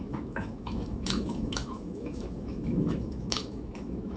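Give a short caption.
A person chewing a mouthful of pork leg in gravy and buckwheat dhindo, close to the microphone, with short wet clicks and smacks scattered through.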